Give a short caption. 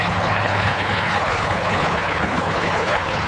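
Aerial fireworks bursting at a distance: a handful of sharp pops scattered through, over a steady background noise with a low hum.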